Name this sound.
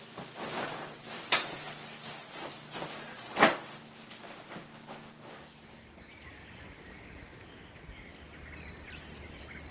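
rooster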